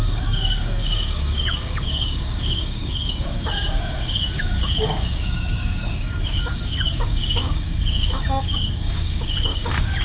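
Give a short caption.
Insects calling.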